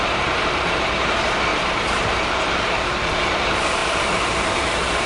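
Hydraulic power unit of an MW 808II motor-wrecking machine running steadily, its electric motor driving the hydraulic pump: an even, unbroken machine noise with faint steady tones.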